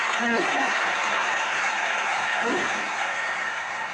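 Audience applauding steadily, easing a little toward the end, with a few brief words of a voice over it.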